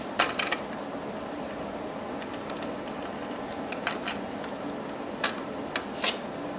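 Small metal clicks and taps, about seven in all, as a CPU cooler's metal mounting brackets and screws are handled and fitted around the processor socket, over a steady background noise.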